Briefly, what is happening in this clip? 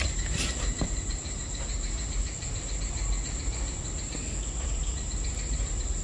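A steady, high-pitched, insect-like trill over a low hum.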